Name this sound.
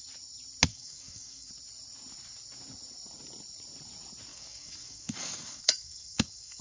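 tool blows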